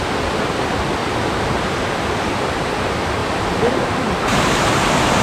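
Steady rush of water from small waterfalls spilling over a rock ledge into a pool. The sound grows a little brighter about four and a half seconds in, and a faint voice is briefly heard shortly before that.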